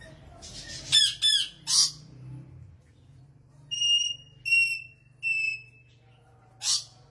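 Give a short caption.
African grey parrots calling on and off: harsh squawks, some in quick runs of two or three, and a run of three short, clear whistles.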